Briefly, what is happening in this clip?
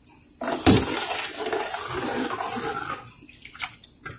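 Steel ladle stirring seasoned water in a stainless steel frying pan: a few knocks and scrapes of metal on the pan.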